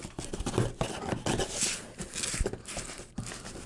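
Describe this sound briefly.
Cardboard shipping box being opened with a knife: the blade slitting the packing tape, with cardboard scraping and rustling and a few sharp knocks and clicks as the flaps are handled.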